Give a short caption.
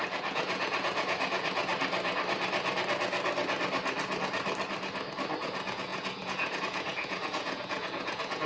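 PSB-11 spirit box sweeping through radio frequencies: a steady, rapidly chopped radio static with brief snatches of station audio, from the device's speaker.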